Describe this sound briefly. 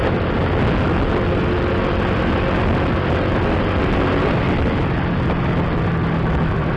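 Freshly tuned-up Rusi Bantul scooter engine running at cruising speed under loud wind rush on the handlebar camera.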